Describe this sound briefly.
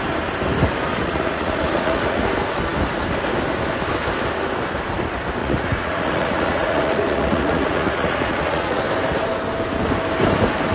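Heavy diesel road-building machinery running close by on a gravel roadbed: a steady, loud mechanical din.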